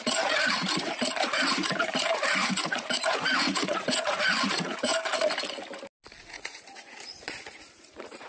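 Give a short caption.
Water gushing from a hose into a plastic bucket, splashing and churning in the filling bucket.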